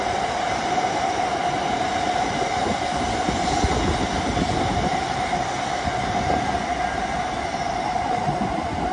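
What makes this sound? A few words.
train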